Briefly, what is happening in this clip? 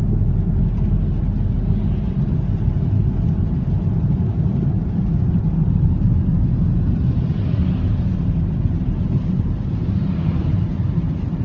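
Steady low rumble of road and engine noise inside a moving car's cabin, driving on a wet road.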